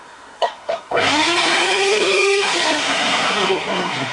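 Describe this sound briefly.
A few light clicks.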